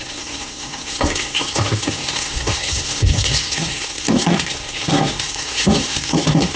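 Food sizzling in oil in a hot frying pan while being stir-fried, with a cooking utensil knocking against the pan several times.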